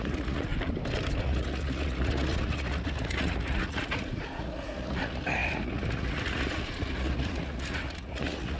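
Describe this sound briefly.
Mountain bike riding down a dirt trail: wind buffeting the microphone, with the bike rattling and knocking over bumps.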